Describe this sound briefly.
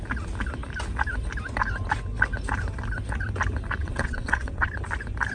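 Baby monkey suckling milk from a plastic feeding bottle: a fast, irregular run of small sucking clicks, faint and continuous.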